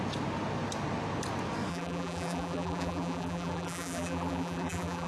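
A metal fork clicking lightly against a bowl a few times while noodles are eaten, over a steady background noise, with a brief hiss about three and a half seconds in.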